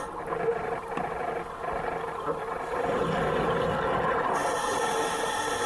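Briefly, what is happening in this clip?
Breathing through a scuba regulator underwater: three slow breaths, each a rush of exhaled bubbles and a high hiss.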